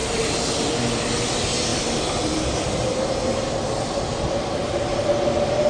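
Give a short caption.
Taiwan High Speed Rail 700T trainset pulling away along the platform as it accelerates, with a motor whine that climbs steadily in pitch over the running noise of the cars.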